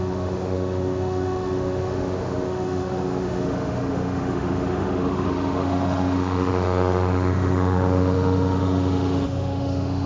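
Toro TimeCutter zero-turn mower's 22.5-horsepower engine running steadily as the mower drives past, growing louder as it comes closest and dropping a little about a second before the end.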